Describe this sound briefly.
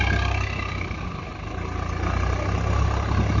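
Swaraj 744 FE tractor's three-cylinder diesel engine running steadily under load while it pulls a tillage implement through dry soil. The sound swells and fades a few times.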